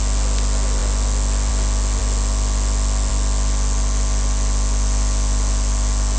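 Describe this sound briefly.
Steady electrical mains hum with hiss.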